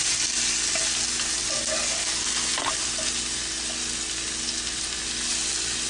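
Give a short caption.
Artichoke hearts sizzling in olive oil in nonstick frying pans over gas burners, stirred with a spatula that scrapes and knocks against the pan.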